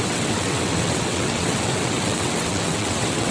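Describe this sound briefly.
Waterfall and fast-flowing stream: a loud, steady rush of falling and tumbling water.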